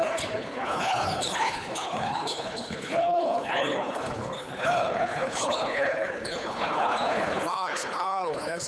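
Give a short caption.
Basketball game in a gym: a ball dribbling on the hardwood floor, with voices of players and spectators shouting, echoing in the large hall.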